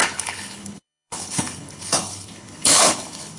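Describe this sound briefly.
A hand trowel stirring and scraping thick, wet tile adhesive mortar in a plastic basin. It makes about seven irregular squelching, scraping strokes.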